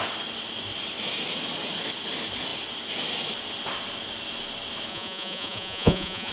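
Aerosol spray can hissing in three short bursts, the longest about a second, then a single sharp knock on the bench a couple of seconds later.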